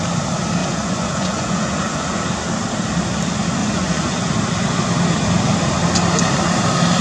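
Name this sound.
traffic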